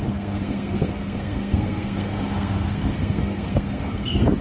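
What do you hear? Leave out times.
Electric motor of a coconut-processing screw-press machine running with a steady hum, over clatter and knocks of a busy market.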